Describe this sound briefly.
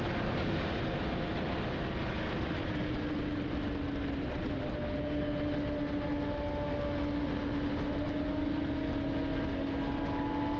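Kawasaki 1000 sport bike's inline-four engine pulling at high revs at highway speed under a heavy rush of wind.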